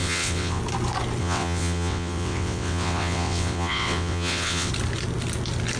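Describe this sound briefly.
Soft rustling with a few light clicks and taps of handling, over a steady low hum.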